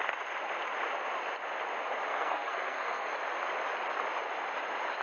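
Sea waves washing steadily against shoreline rocks: a constant rushing of water without distinct breaks.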